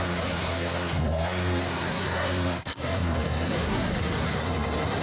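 Car engine running with road noise while being driven, a steady low hum. The sound briefly drops out a little past halfway.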